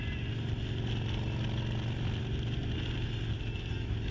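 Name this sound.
motorcycle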